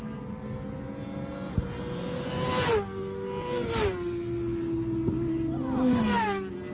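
Petrol racing motorcycles at high revs on a race track go past close by one after another. Each engine note swells and then drops in pitch as a bike passes: about two and a half seconds in, again a second later, and twice more near the end.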